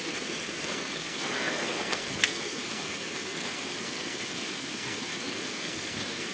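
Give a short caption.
Steady rushing of flowing water.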